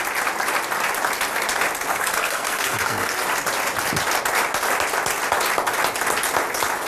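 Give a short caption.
Audience applause, a steady dense clapping that goes on throughout.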